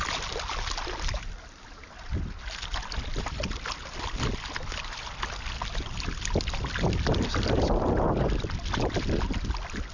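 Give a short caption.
Strong gusty wind buffeting an action camera's microphone in a deep, uneven rumble, over the rush of stream water, with scattered short clicks and knocks of handling.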